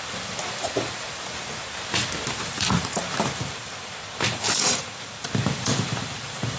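Handling noises: irregular clicks and knocks as a small salvaged DC motor and its wires are picked up and turned in the hands, the loudest knock about four and a half seconds in, over a faint hiss.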